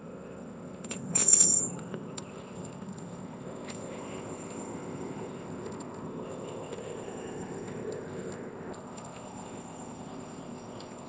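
Fishing reel drag being checked: line pulled off against the drag gives one short burst of high clicking about a second in, while the drag is set for monofilament line. A faint steady hiss follows.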